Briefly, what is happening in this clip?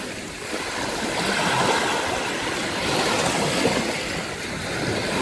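Sea surf washing onto a sandy shore.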